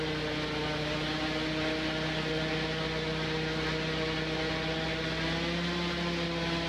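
Airboat's engine and propeller running under way at a steady speed, a loud, even drone with a slight rise in pitch about six seconds in.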